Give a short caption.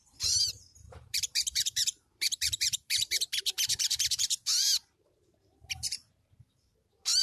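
Sogon (sogok ontong) songbird singing.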